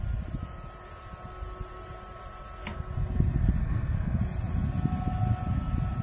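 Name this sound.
fan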